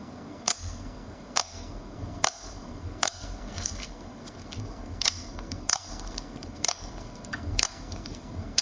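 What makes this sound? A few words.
slime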